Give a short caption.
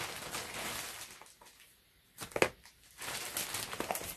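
A bag rustling as it is rummaged through, with books being shifted and set down, giving a few sharp knocks.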